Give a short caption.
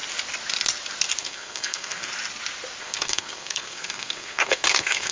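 Scattered small clicks, taps and short scrapes of a screwdriver driving screws into a laptop's plastic bottom cover.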